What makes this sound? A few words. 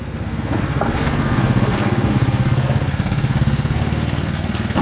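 engine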